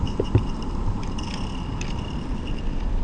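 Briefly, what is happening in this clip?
Regner Lumber Jack live-steam garden-railway locomotive running with its freight wagons: a low rumble with a faint steady high hiss and a few scattered small clicks.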